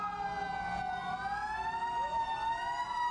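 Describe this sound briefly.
Several fire truck sirens wailing at once, their pitches rising and falling out of step.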